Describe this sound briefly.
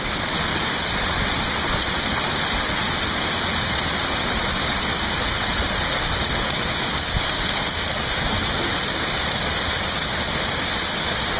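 Canyon waterfall pouring over rock into a pool: a steady rush and hiss of falling water and spray.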